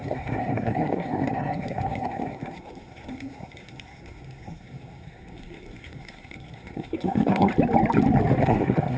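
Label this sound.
scuba bubbles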